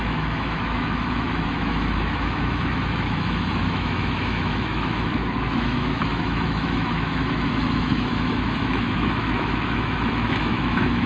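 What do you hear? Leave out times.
Diesel engine of a military crawler bulldozer running steadily as it works, its pitch shifting with the load.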